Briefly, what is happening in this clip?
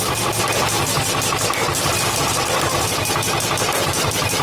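Foot-pedal power hammer pounding rapidly and steadily on a handled chisel, notching a red-hot bar.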